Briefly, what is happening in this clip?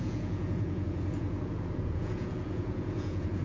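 Inside a moving London bus: steady drivetrain hum and road noise.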